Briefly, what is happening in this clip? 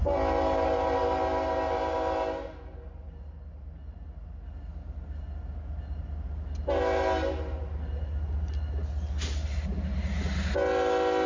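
Norfolk Southern freight train's diesel locomotive rumbling while its air horn blows the grade-crossing signal: two long blasts, a short one.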